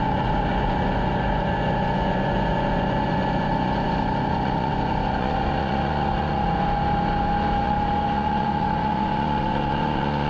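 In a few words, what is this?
race car engine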